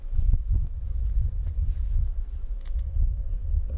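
Wind buffeting a handheld camera's microphone: a loud, uneven low rumble.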